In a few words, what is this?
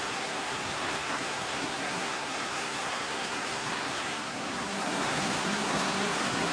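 stream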